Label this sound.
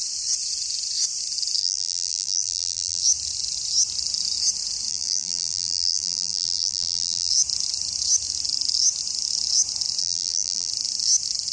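cicada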